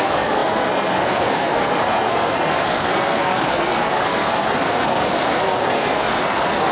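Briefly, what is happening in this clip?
Flying boat's pusher-propeller engine running steadily in flight, heard from on board as a dense, unbroken drone mixed with rushing wind.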